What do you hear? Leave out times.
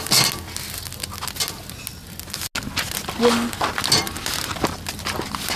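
Husk-wrapped ears of corn being handled and set down on a metal grill grate. The dry green husks rustle and crinkle, with irregular clicks and knocks as the ears meet the grate.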